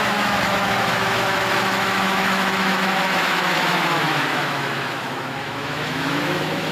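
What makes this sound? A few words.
wind sled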